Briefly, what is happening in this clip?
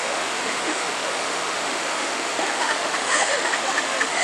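Steady rushing outdoor noise with no distinct source.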